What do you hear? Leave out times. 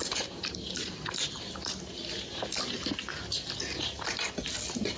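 Close-up chewing and mouth sounds of a person eating rice, greens and chicken curry by hand: many short, scattered clicks and smacks with quiet between.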